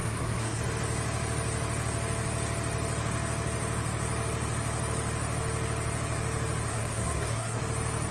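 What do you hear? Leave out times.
Mobile car shell baler's engine and hydraulic power unit running steadily while its grab crane works.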